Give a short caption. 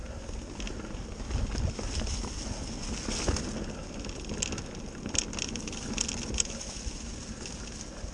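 Mountain bike tyres rolling over a dirt trail strewn with dry leaves, a continuous crackle with frequent knocks and rattles as the bike jolts over roots and bumps.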